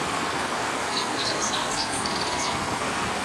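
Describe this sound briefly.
Steady rush of high river water pouring over a concrete weir.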